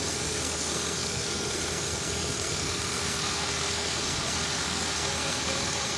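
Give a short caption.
Ford 4610 tractor's three-cylinder diesel engine running steadily under load, driving a maize sheller through the PTO, with the sheller's continuous threshing clatter over it.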